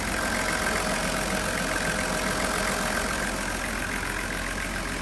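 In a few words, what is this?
diesel engine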